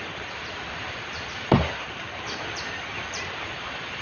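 A single sharp chop of an axe blade being driven into a wooden log, a little under halfway through, over a faint steady outdoor background hiss.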